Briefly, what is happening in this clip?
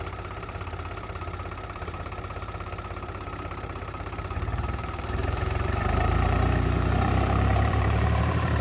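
Swaraj 735 FE tractor's three-cylinder diesel engine running as it pulls a plough through the field, with a steady low engine note broken by a few abrupt changes where the shots are cut.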